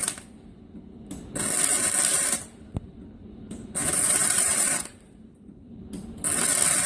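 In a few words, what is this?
MIG welder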